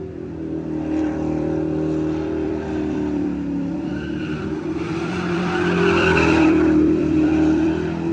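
Full-size truck's engine revving as it spins donuts, with tires squealing and skidding on the pavement. The engine and tire noise build to their loudest about five and a half to six and a half seconds in, then ease off.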